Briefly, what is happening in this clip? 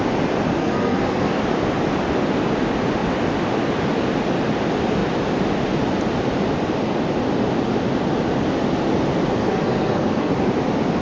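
Steady surf washing on a sandy beach.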